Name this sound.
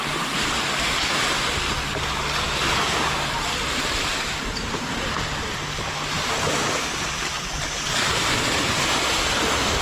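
ocean waves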